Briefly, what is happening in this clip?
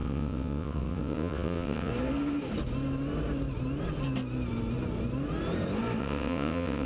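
Suzuki Swift S1600 rally car's 1.6-litre four-cylinder engine, heard from inside the cockpit, driven flat out on a snowy stage: the revs climb and fall back over and over as it accelerates through the gears and lifts for corners, over constant tyre and road noise.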